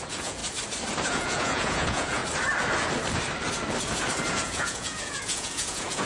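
Wire-mesh cages rattling with dense, rapid clicking as caged fur-farm animals move about and claw at the wire, with a few faint high calls in the middle.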